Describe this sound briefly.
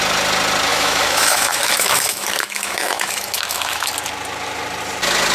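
A car engine idling in several short clips that begin and end abruptly, while the car's tyre rolls over objects and crushes them: several loud bursts of cracking, crunching and snapping, including plastic toy trucks breaking apart under the tyre.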